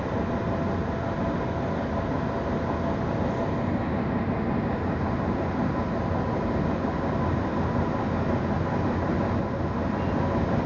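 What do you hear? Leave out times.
Passenger train running at speed, heard from inside the carriage.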